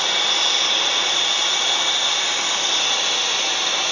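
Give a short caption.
Acetylene B-tank brazing torch flame burning steadily on a copper pipe joint: a steady rushing hiss with a steady high note in it, heating the copper toward cherry red for sil-fos brazing.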